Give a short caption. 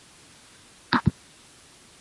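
About a dozen faint, sharp clicks at irregular intervals, a few in quick pairs, over near silence.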